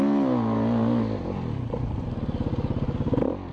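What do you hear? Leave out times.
Four-stroke dirt bike engine ridden hard over sand, its pitch climbing and dropping again and again with throttle and gear changes, heard from the rider's helmet.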